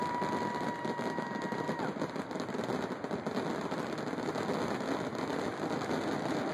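Fireworks barrage: many shells bursting at once in dense, overlapping bangs and crackles. A steady whistle-like tone is held over them for about the first two seconds.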